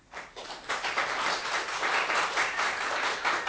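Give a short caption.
Audience applauding.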